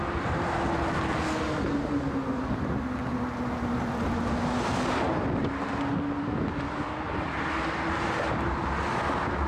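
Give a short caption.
Car traffic passing close by on a bridge roadway.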